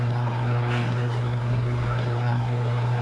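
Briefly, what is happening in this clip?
Electric noodle-cutting machine running, its motor and rollers giving a steady low hum that starts suddenly, with a few faint knocks as the cut noodles feed out.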